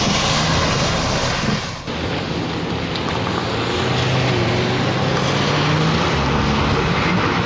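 Volkswagen Golf hatchback's engine running as it drives a slalom course on soaked pavement, its tyres hissing through standing water. A low engine note climbs a little in the second half, over a steady hiss of rain.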